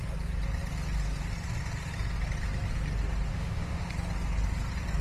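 Vintage tractor engine idling steadily at low revs, with a single sharp click near the end.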